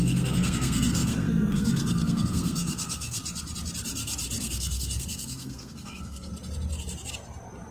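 Dark blue colour being scribbled rapidly back and forth on card sheet: a steady scratchy rubbing with a brief stop about one and a half seconds in, growing fainter near the end.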